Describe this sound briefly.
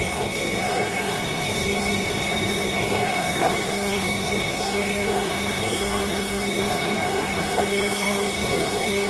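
Steady machine hum with several constant tones, like a motor or fan running, and a few faint taps as flour is scooped from a paper sack into a bowl.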